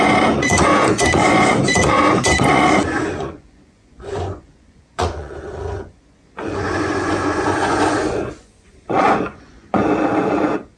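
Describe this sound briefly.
Cricut cutting machine's motors whirring as the carriage and mat move.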